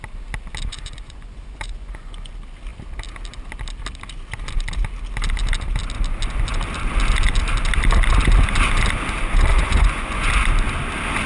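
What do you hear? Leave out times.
Mountain bike riding on a packed-dirt trail: tyre and frame noise with wind on the bike-mounted camera's microphone.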